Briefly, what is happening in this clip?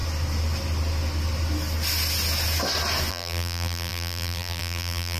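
Gas wok burner and kitchen ventilation running with a steady low hum and a high hiss.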